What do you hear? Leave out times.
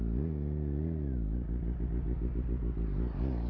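Kawasaki Z800 inline-four engine running under way, its note mostly steady.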